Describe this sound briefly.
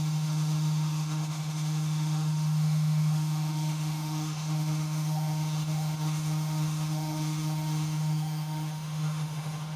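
CNC2418 desktop router milling PCB traces into copper-clad board with a 0.2 mm V-shaped engraving bit: the spindle runs with a steady hum and a high hiss, and the hum dips briefly a few times as the cut goes on.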